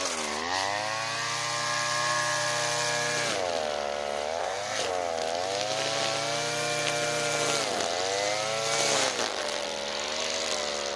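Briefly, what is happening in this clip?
Alpina Star 55DP petrol trimmer's two-stroke engine running under load as its string head cuts tall grass, the revs rising and falling over and over.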